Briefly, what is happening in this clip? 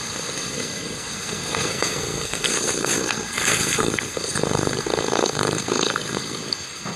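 Tabby cat purring close up as it kneads a fleece blanket.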